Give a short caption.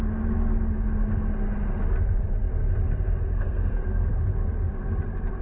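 A motor vehicle's engine running steadily, mostly low-pitched, its pitch shifting a little now and then.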